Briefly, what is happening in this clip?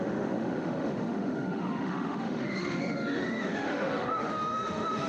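A Bolliger & Mabillard hyper coaster train running along its steel track, a steady loud roar.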